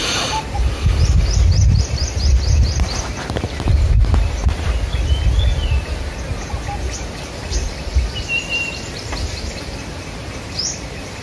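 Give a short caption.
Outdoor ambience: low rumbling that comes and goes in gusts, with a few sharp clicks, and small birds chirping.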